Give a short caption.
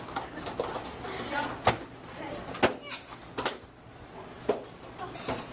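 Indistinct chatter of children's voices, broken by irregular sharp slaps of bare feet landing on the training mat as they run and jump the hurdles.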